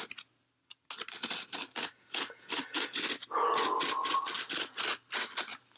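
A cardboard shipping box being opened by hand: a quick, uneven run of crinkling, tearing and scraping of cardboard and packing, with a longer rip a little over halfway through.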